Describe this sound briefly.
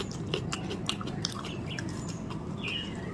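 Close-miked eating: chewing and lip-smacking on mouthfuls of rice and chicken curry eaten by hand, with many short wet clicks from the mouth and sticky fingers.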